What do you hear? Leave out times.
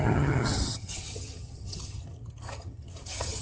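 Loaded logging truck's diesel engine running steadily under load as it climbs a dirt track, a low even hum.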